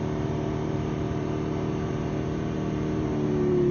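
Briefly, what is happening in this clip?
Ford Mustang GT's 5.0 V8 held at a steady raised rpm, the pitch wobbling slightly.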